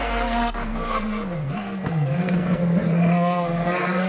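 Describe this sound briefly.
Race car engines revving hard as the cars accelerate up the hill, their pitch rising through the gears several times in succession.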